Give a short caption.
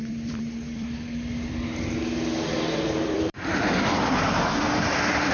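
A box truck driving past close by on a road.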